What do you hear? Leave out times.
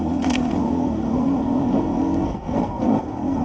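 Enduro dirt-bike engine being ridden, revving up and dropping off over and over as the throttle is opened and closed. Two sharp knocks.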